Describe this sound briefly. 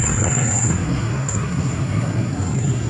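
Steady low outdoor rumble.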